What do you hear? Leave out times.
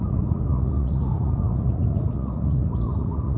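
Spotted dove cooing: short rounded coo notes, repeated again and again, over a steady low rumble, with faint chirps from small birds above it.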